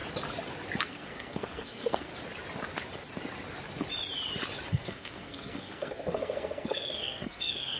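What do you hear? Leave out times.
Footsteps on a dirt and leaf-litter woodland trail at a steady walking pace.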